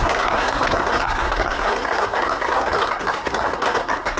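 Audience applauding: many people clapping at once, a steady mass of overlapping claps.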